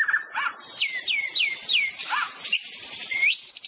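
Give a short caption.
White-rumped shama (murai batu) singing.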